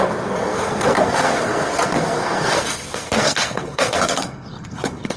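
Skateboard wheels rolling on concrete, then sharp clacks of the board as the skater flips it down a set of concrete stairs. The loudest clack, about three seconds in, is followed by a quick clatter of smaller knocks.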